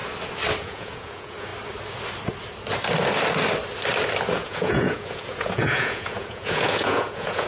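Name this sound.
rustling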